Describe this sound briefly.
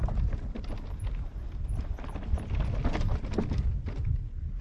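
Electric mountain bike riding over rough, rocky trail.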